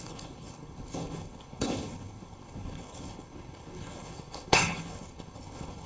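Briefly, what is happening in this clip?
Metal spoon stirring corn kernels through hot salt in a stainless steel pan, salt-roasting the corn: a continuous stirring noise broken by several sharp clinks of the spoon against the pan.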